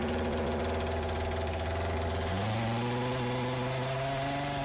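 Husqvarna 545 chainsaw's two-stroke engine running steadily, its pitch stepping up a little about halfway through. The saw is running again on a spark-plug thread repaired with a thread insert.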